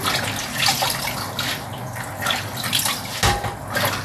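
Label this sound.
water tap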